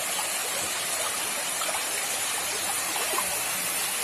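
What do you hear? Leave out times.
A small mountain stream trickling over rocks, running low after weeks without rain, with only a thin flow left at the waterfall.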